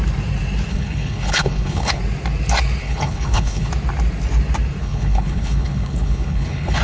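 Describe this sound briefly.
Plastic fork scraping and clicking against a foam takeout container, with the sounds of eating, over the steady low hum of a car cabin.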